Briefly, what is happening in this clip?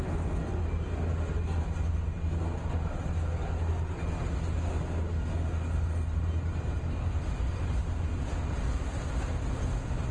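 Freight train of multilevel auto rack cars rolling past: a steady, loud rumble of steel wheels on rail.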